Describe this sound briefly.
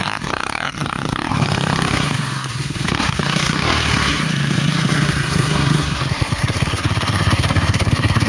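Quad bike engine revving and pulling away.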